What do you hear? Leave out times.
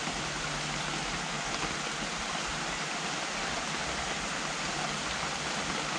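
Steady rain falling, an even hiss with no single drops or other events standing out.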